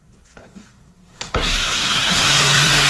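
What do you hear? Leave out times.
Power drill boring out the rivet pins on a metal seat bracket with a plain twist bit. It starts and stops in several short bursts, with knocks between them.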